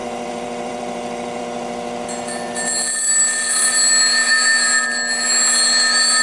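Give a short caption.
Bench grinder motor running with a steady hum while a steel drill bit is ground freehand against the side of a CBN wheel.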